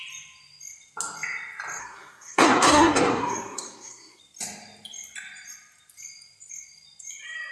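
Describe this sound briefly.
Raw eggs being cracked and dropped into a frying pan: a few sharp knocks.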